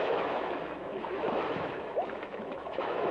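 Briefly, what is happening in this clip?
Hippopotamus in water: irregular gurgling and sloshing with several deep surges.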